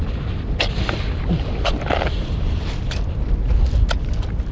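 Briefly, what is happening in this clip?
Wind buffeting an action camera's microphone in a steady low rumble, with a few short clicks and rubs from the camera and its strap being handled.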